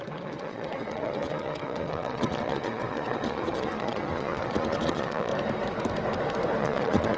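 G scale Aristocraft Union Pacific heavyweight passenger cars rolling past on model track, their wheels running steadily and clicking over the rail joints, with one sharper click near the end.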